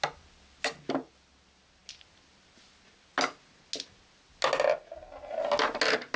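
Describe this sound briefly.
Balls on a tabletop mini pool table: a few sharp, separate clacks of cue and ball strikes.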